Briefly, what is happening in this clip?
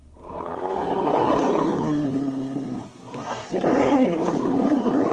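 An animal's loud, drawn-out calls.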